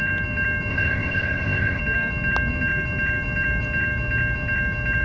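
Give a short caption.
Railroad crossing warning bell ringing in steady, regular strokes.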